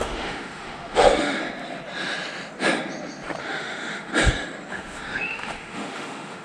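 A person breathing hard and out of breath after a steep uphill climb, with heavy breaths about every second and a half.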